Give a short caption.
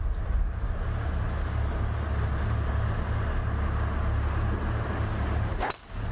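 Steady low wind rumble buffeting the microphone.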